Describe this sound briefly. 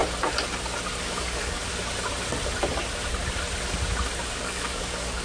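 Water trickling steadily in an aquaponics fish tank over the steady low hum of its filter pump.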